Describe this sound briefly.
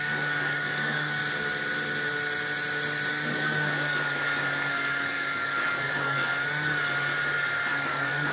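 Dust-extracting orbital sander running against body filler on a car panel.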